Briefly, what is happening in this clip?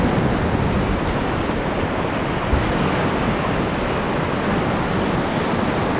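Whitewater rapids rushing close around an open canoe, a steady, loud noise of tumbling water.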